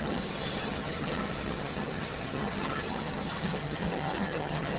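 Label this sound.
steam locomotive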